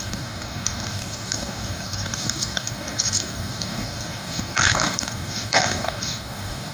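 Two goats butting heads: two loud clashes of horn and skull about a second apart, about four and a half seconds in.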